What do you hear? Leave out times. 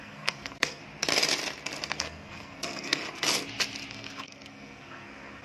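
Ballpoint pens and their clear plastic wrapping being handled: scattered light clicks of pen against pen and crinkling of the plastic.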